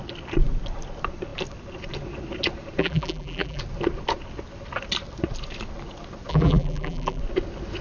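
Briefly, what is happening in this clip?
A person chewing and eating rice and side dishes by hand, with many small mouth clicks.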